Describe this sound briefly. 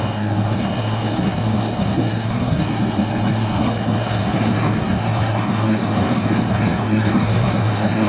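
Preet 987 combine harvester running as it cuts wheat, a steady engine hum under the rush of its cutter and threshing machinery, growing steadily louder as the machine drives up close.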